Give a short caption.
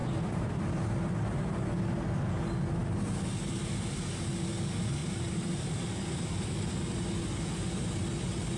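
Tammermatic UltraLux rollover car wash gantry running with a steady motor hum and rumble.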